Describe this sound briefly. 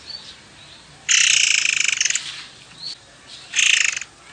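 Caged murai air songbird calling.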